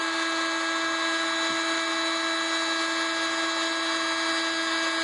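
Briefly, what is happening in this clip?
Construction heat gun running steadily with a constant whining tone while it heats heat-shrink tubing to shrink it onto a ski pole.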